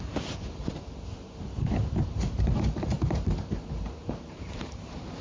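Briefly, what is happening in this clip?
Irregular soft taps, low thumps and rustling: handling noise from the phone and the blanket as the camera is moved along the floor.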